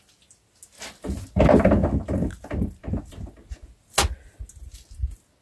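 Wet mud plaster being pressed and smeared by hand onto an earthen wall: a run of dull pats and scuffs starting about a second in, loudest at first, with one sharp click about four seconds in.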